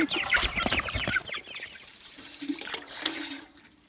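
Meat chickens clucking around the feeder for about the first second, then water from a garden hose running into a galvanized metal waterer, which cuts off near the end.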